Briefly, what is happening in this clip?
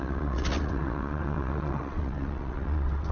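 Inside the cabin of a van being driven: steady low engine and road rumble.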